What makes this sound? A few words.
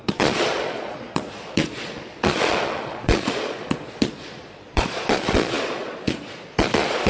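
fireworks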